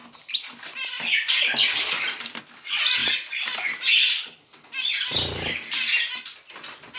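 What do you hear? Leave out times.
A cage full of small finches chirping and calling over one another in a dense, continuous chatter of short high notes.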